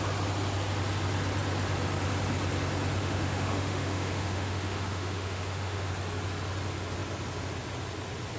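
A 2014 Ram 1500's 5.7 Hemi V8, freshly fitted with a Comp Cams camshaft and new lifters, idling steadily with a low drone. It is heard up close with the hood open, on one of its first runs since the cam swap.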